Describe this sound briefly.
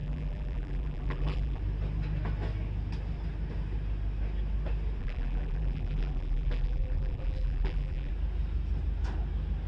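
Passenger express train running along the track: a steady loud low rumble with irregular sharp clicks and clanks from the wheels over the rail.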